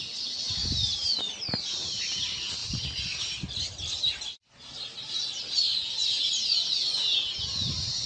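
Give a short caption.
Many zebra finches chirping together in a dense, busy stream of short high calls, with some low rumbling underneath.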